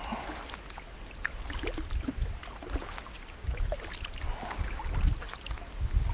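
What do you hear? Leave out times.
Kayak being paddled on calm water: paddle blades dipping and splashing.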